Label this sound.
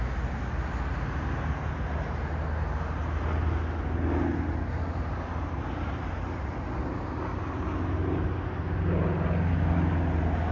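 aircraft engine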